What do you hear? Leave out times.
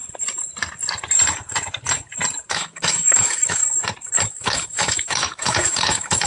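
Hooves of a pair of draft horses clip-clopping as they pull a wooden-wheeled wagon past, with the wagon rattling along.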